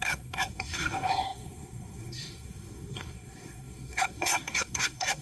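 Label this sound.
spoon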